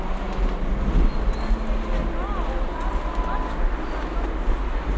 "Round Noon bells on Saturday with open market in the time of COVID19" Soundwalk
Chapter XVIX of Ascolto il tuo cuore, città. I listen to your heart, city
Saturday April 18th 2020. San Salvario district Turin, walking to Corso Vittorio Emanuele II and back, thirty nine days after emergency disposition due to the epidemic of COVID19.
Start at 11:55 p.m. end at 12:20p.m. duration of recording 35'30''
Files has been filtered in post editing to limit wind noise.
The entire path is associated with a synchronized GPS track recorded in the (kmz, kml, gpx) files downloadable here: